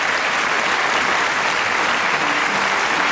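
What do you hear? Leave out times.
Audience applauding: dense, steady clapping that neither builds nor dies away.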